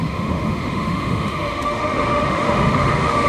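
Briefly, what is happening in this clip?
CAF Urbos 100 tram running past on its rails.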